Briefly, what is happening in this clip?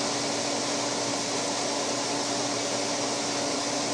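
Steady machine hum: one constant low tone over an even hiss, with no change in level or pitch.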